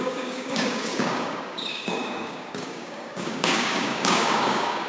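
Volleyballs being hit and bouncing in an echoing sports hall: several sharp thuds a second or more apart, each with a reverberant tail. There is a brief high squeak about two seconds in.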